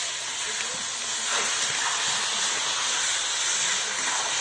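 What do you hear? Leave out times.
Pork pieces sizzling steadily in hot oil in a steel wok, with the occasional scrape of a metal spatula stirring them.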